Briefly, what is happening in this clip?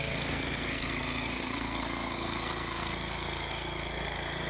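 Toro 1332 PowerShift snowblower's engine running steadily.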